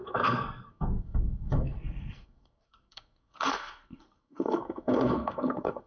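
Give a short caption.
Scattered clunks and rattles of tools and metal being handled.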